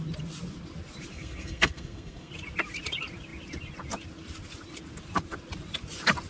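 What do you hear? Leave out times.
Scattered clicks and taps of hands working small hardware, over a low rumble.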